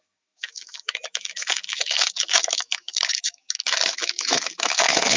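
Foil wrapper of a 2019 Topps Inception trading-card pack being crinkled and torn open by hand: a run of irregular crackles and rips with a short break partway through.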